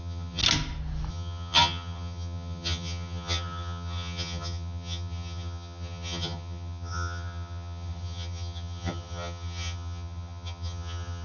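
Needle-nose pliers and a screwdriver clicking against rear drum-brake parking-brake hardware. There are two sharp metallic clicks about a half and one and a half seconds in, then scattered lighter taps and clinks.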